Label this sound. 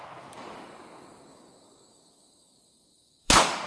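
pistol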